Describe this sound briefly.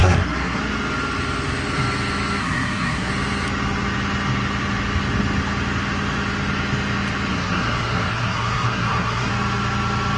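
Rollback tow truck's engine idling steadily.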